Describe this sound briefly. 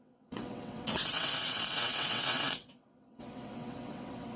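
Wire-feed welder's arc crackling and sizzling in two bursts of welding on a steel tube frame.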